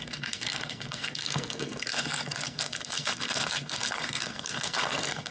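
The wrapper of a 2016 Score football card pack being torn open and peeled back by hand, crinkling in irregular bursts.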